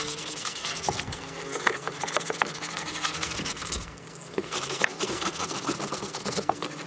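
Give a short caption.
Small detailing brush scrubbing wet, soapy paint and the plastic inside a truck's fuel filler door: a continuous scratchy brushing made of many quick strokes.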